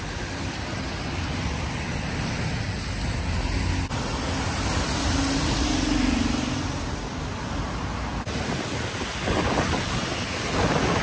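Road traffic on wet streets: tyres hissing on wet tarmac and engines running, with a low engine note swelling about halfway through. Wind buffets the microphone in the last few seconds, and the sound changes abruptly twice.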